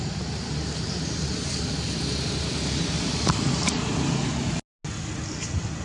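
Steady low rumble of outdoor background noise with a few faint clicks; the sound cuts out for a moment about four and a half seconds in.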